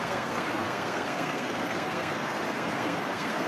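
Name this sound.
rain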